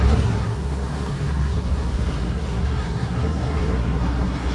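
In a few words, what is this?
road traffic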